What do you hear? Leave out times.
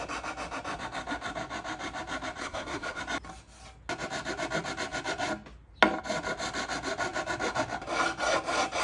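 A hand file rasping back and forth across the curved end-grain edge of a maple and cherry cutting board. It goes in runs of quick, repeated strokes with short pauses between them.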